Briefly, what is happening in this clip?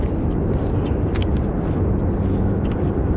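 Low, steady rumble of wind buffeting an action camera's microphone, with scattered faint clicks.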